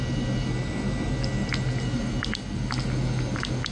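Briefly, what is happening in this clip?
A steady low hum.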